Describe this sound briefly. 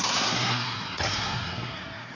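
A basketball shot.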